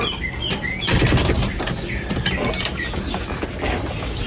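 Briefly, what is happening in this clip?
Metal security screen door being handled and opened: scattered light clicks.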